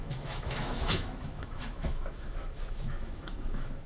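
A few soft, scattered clicks from a computer mouse being worked, over a low steady hum.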